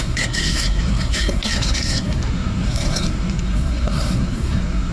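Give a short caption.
Metal ladle clinking and scraping against a clay cooking pot and a steel serving tray as chicken curry is dished out.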